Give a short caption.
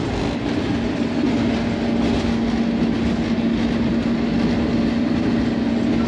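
Diesel-electric locomotive running at speed, heard from inside its cab: a steady engine hum over the clatter of wheels on rails.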